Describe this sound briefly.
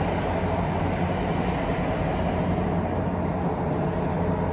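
Continuous hum of construction work outside, coming in through an open window: a steady low mechanical drone with a faint steady tone above it.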